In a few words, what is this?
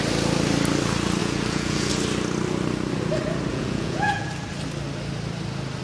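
vehicle engine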